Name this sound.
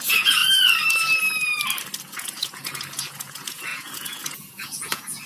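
rooster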